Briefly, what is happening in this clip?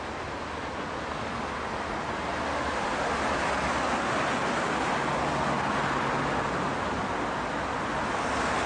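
Road traffic on wet pavement: a steady hiss of tyres and engines that swells and fades several times as cars pass.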